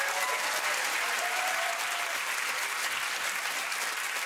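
Studio audience applauding steadily, easing off slightly toward the end.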